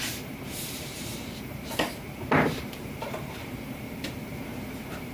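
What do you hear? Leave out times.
Cardboard packaging being handled while unboxing.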